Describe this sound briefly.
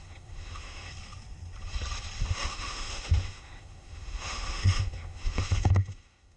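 Skis carving down a steep mogul run.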